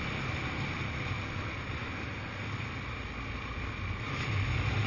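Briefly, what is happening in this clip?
Yamaha WR450F dirt bike's single-cylinder four-stroke engine running under way on a gravel lane, with wind noise on the microphone.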